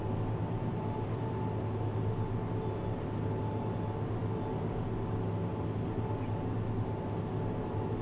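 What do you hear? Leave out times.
New Holland tractor's engine running steadily under load, driving a front-mounted snowblower as it throws snow, heard from inside the cab: a continuous low drone with a steady higher whine over it.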